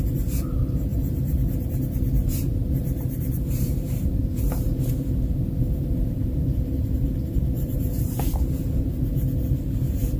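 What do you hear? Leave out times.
Coloured pencil shading on paper in a colouring book, with soft, uneven scratchy strokes as dark brown is worked back into an area. A steady low hum runs underneath.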